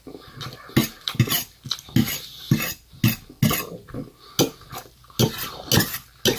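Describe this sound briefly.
Metal fork clinking and scraping against a metal bowl while scooping food.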